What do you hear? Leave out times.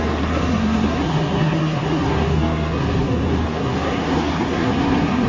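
Cessna 172N's four-cylinder Lycoming engine and propeller running at takeoff power, a loud steady drone heard from inside the cabin, through the takeoff roll and climb-out.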